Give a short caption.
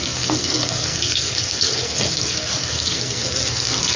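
Pakoras (gram-flour batter fritters) deep-frying in hot oil in a steel pot: a steady sizzle full of small crackling pops. A wooden spatula turning them gives a few sharp clicks and knocks.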